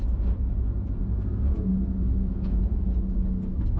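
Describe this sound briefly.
Diesel engine and hydraulics of a John Deere log loader running steadily, heard from inside the cab while it works the grapple.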